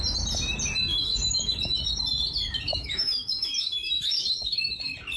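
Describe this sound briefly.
Domestic canaries singing: a dense, unbroken run of rapid high trills and twittering chirps.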